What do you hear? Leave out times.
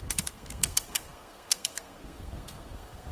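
Ratchet strap being cranked tight: runs of quick clicks from the ratchet handle, stroke after stroke.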